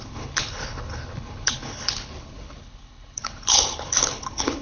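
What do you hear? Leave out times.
A person biting into and chewing crunchy slices of food.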